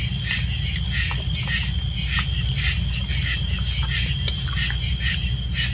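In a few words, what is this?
insects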